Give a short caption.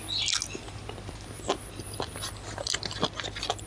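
Close-miked chewing of curry and rice eaten by hand, with frequent irregular sharp mouth clicks and smacks, over a steady low hum.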